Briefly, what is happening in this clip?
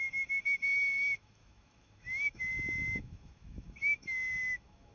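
A whistle blown in three blasts: a string of quick short toots running into a longer held note.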